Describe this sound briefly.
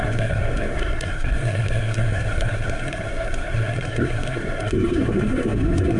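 Muffled underwater rumble heard through a GoPro's waterproof housing.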